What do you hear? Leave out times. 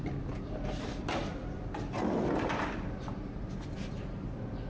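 Handling sounds from unboxing an action figure.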